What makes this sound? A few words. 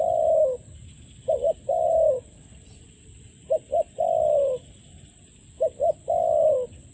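dove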